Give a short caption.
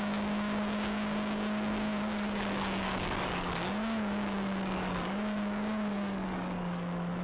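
Acura RSX Type-S's 2.0-litre K20A2 four-cylinder engine running hard at high revs, heard loud inside the cabin over road and wind noise.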